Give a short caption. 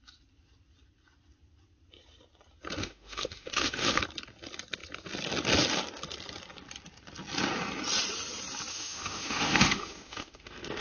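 Shelled deer corn poured from a feed sack onto bare ground.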